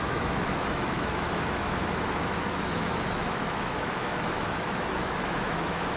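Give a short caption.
Steady background rumble and hiss with a faint low hum, unbroken throughout.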